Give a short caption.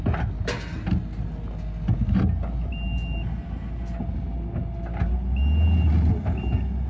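Diesel engine of a compact track loader running and changing revs.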